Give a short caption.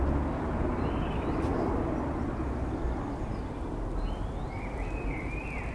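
Street ambience.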